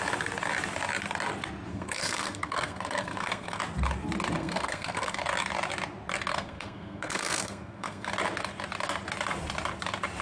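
A metal spoon stirring thick yogurt in a stainless-steel bowl, clicking and scraping against the metal in quick, irregular strokes. There are a few louder clusters, and the stirring stops near the end.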